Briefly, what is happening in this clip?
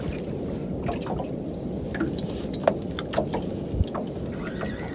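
Small fishing boat at sea: a steady low rumble of wind and water against the hull.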